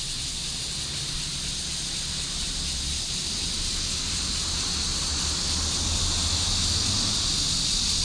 篤行公園, Zhongli Dist., Taoyuan City - Cicadas and Birds
Cicadas and Birds sound, Traffic sound, in the Park